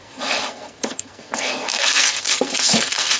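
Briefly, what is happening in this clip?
Makeup boxes and packaging being lifted out of a drawer by hand: irregular rustling and crinkling of cardboard and plastic, with light knocks and clatter as items are picked up and set down.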